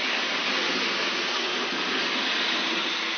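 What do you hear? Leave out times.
Rivarossi HO-scale model of a Norfolk & Western Y6b 2-8-8-2 steam locomotive running on its own around a test track. Its electric motor and gears whir steadily while the wheels rattle on the rails. The sound swells and eases a few times as the engine goes round the oval.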